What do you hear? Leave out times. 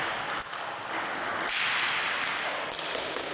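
Table tennis rally.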